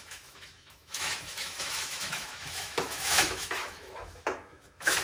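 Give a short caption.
Rustling and scattered light knocks and clicks of things being handled at a desk, as cables and the monitor are set up.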